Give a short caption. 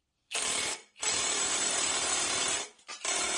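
Impact wrench hammering on a prop tool to break a Sea-Doo jet pump's threaded impeller loose, run in several loud, rattling bursts.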